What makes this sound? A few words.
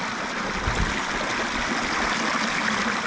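frog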